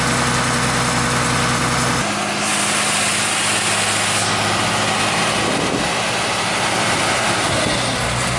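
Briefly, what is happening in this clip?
Cummins 5.9-litre inline-six diesel engine of a Blaw-Knox PF-5510 asphalt paver running steadily at idle.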